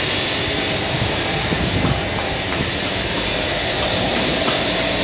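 Steady rushing ambient noise of a building site, with a strong hiss and no distinct impacts or voices.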